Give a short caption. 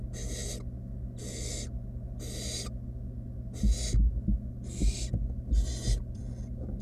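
Barn owl nestlings giving raspy hissing 'snore' calls, the begging call of young barn owls.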